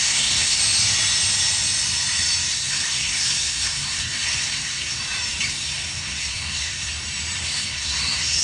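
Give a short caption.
Freight cars of a mixed freight train rolling past close by. The wheels squeal with several high-pitched steady tones over a low rumble of wheels on rail.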